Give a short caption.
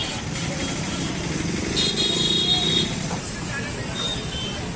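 Busy street traffic: motorcycle and vehicle engines running steadily.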